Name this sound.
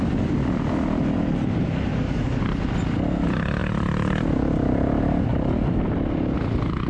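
dirt bike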